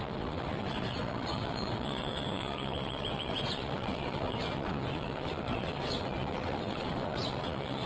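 A bird singing over steady outdoor background noise. About one and a half seconds in, a high held note runs into a quick string of short notes. A few faint chirps follow.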